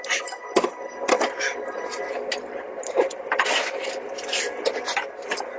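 A spoon and chopsticks clinking and scraping against a ramen bowl as broth and noodles are scooped up, in many short, irregular clicks over a steady background hum.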